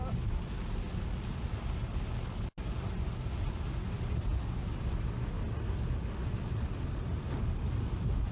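Heavy rain pounding on a Lamborghini and its tyres hissing through standing water at highway speed, over a steady low engine drone, heard from inside the cabin. The sound cuts out for an instant about two and a half seconds in.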